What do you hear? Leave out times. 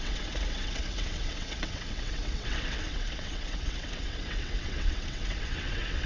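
BMW R1200GS Adventure's boxer-twin engine running at low speed on a dirt track, a steady low rumble mixed with wind and tyre noise and occasional light clicks.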